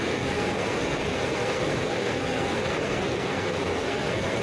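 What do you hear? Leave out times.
Steady outdoor ambience of a large city square: a constant wash of distant crowd and street noise with no single sound standing out.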